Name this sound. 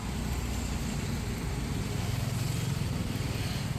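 traffic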